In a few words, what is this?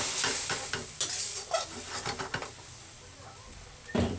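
spatula in wok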